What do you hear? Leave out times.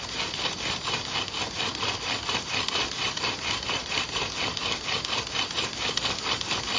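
Hand-drill friction fire: a wooden spindle spun back and forth between the palms, its tip grinding in the notched socket of a wooden fireboard, making a faint, rhythmic scratchy rubbing with each stroke.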